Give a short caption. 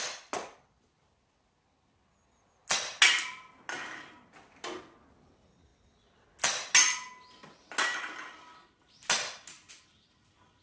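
Marushin Smith & Wesson M10 Military & Police gas revolver firing real-style cartridges, a string of sharp pops in quick clusters, with BBs clinking on empty cans, some of which ring briefly.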